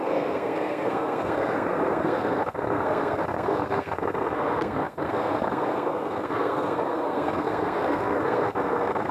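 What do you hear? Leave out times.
Large gas blowtorch burning with a steady rushing flame, heating an aluminium housing for soldering.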